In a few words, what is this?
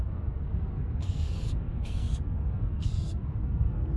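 spray paint can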